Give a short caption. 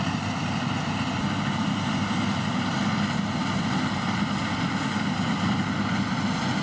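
John Deere S690i combine harvester running steadily under load while harvesting wheat: a constant engine-and-threshing hum with several steady tones.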